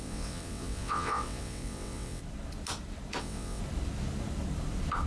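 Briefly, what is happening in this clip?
Espresso machine's buttons and switch clicked several times while the machine stays off, with no sign of it starting.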